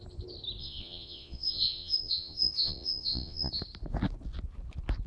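A small songbird singing: a twittering phrase, then a run of about six repeated clear notes, each opening with a downward slur. From about four seconds in, irregular crackling of dry leaves and twigs underfoot takes over.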